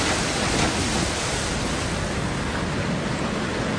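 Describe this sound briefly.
A steady, loud rushing noise with no clear pitch or rhythm.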